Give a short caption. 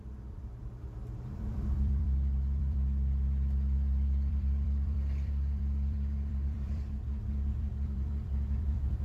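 1969 Chevrolet C10 pickup's engine and drivetrain heard from inside the cab while driving.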